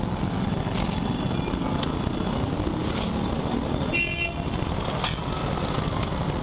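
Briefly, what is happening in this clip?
Heavy stop-and-go traffic of scooters, motorcycles and rickshaws: a steady rumble of small engines running at a crawl. Short horn toots sound now and then, several times over.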